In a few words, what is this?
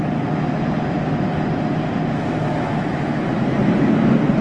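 fire engine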